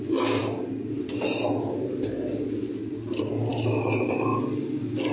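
Metal spoon scraping and dabbing garlic mayonnaise across a paratha, with one sharper knock about half a second in, over a steady low hum.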